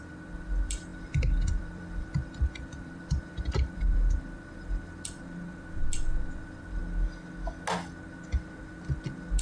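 Irregular clicks and taps at a computer desk, mixed with dull low thumps, the loudest about six seconds in, over a faint steady electrical hum.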